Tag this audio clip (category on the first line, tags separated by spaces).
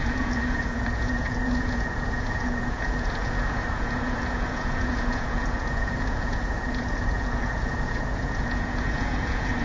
Soundscapes > Nature
raspberry-pi weather-data alice-holt-forest Dendrophone natural-soundscape modified-soundscape sound-installation artistic-intervention data-to-sound soundscape phenological-recording field-recording nature